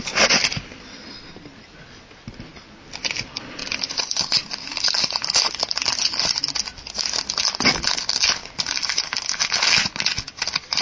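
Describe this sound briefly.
Clear plastic wrapper crinkling and tearing as a can badge is unwrapped by hand. It comes in two long stretches.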